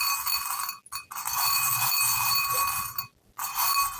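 Small metal charms clinking faintly against each other and against a glass bowl as a hand rummages through them.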